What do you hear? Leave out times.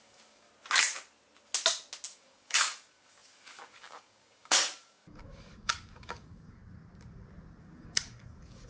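Lever-action airsoft rifle being cycled and fired over and over.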